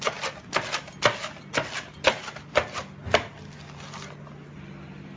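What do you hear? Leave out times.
A large knife chopping through a meat-topped Turkish pide onto a wooden cutting board.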